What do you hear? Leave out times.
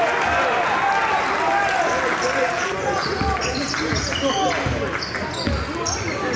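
Live gym sound of a basketball game: a basketball dribbling on a hardwood court, with indistinct voices of players and spectators echoing around the hall.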